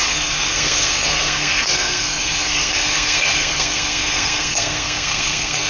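Onions and tomatoes sizzling in oil in a stainless steel kadai as a steel spoon stirs them, with three sharp clinks of the spoon against the pan.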